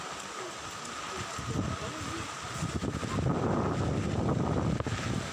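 Heavy rain hissing steadily, with wind buffeting the phone's microphone in low rumbling gusts that are loudest a few seconds in.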